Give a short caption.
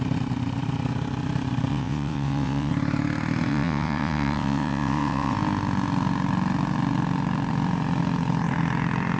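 Yamaha Raptor 350 quad's single-cylinder four-stroke engine running at fairly steady revs as the quad ploughs along a shallow stream, its wheels churning and splashing through the water.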